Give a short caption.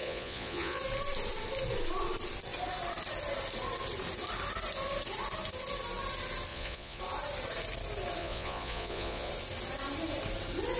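Chopped onions sizzling in hot oil in a kadai, a steady crackling hiss.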